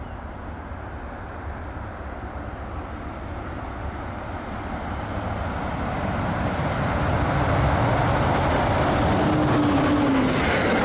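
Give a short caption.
Amtrak passenger train passing close by.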